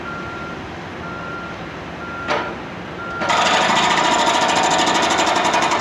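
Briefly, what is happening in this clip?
Hydraulic hammer on a Caterpillar 420E backhoe loader breaking up street pavement.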